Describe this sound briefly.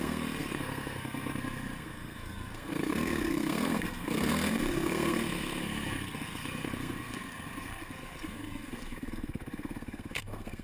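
Dirt bike engine revving up and easing off with the throttle, rising and falling several times, with a few sharp knocks and clatter from the bike over the trail.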